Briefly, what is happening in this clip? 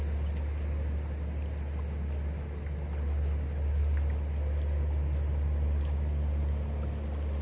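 Passing boat's engine.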